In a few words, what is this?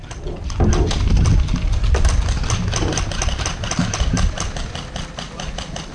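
airsoft gun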